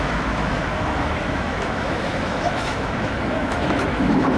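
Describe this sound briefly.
Road traffic on a town street: vehicles pass one after another, the noise swelling and fading several times.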